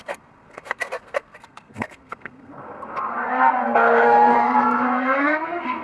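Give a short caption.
Small metal screws and parts clicking and clinking against each other and the wooden desktop as they are picked up and handled.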